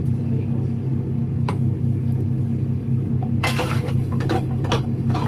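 A stir-fry being tipped from a pan into a ceramic bowl: short scrapes and clinks of the pan against the bowl, a few at the start and a busier run from about three seconds in, over a steady low hum.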